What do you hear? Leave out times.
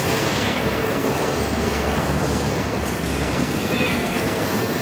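Double-stack intermodal container well cars of a freight train rolling past close by: steady wheel-on-rail noise with repeated clicks from the wheels.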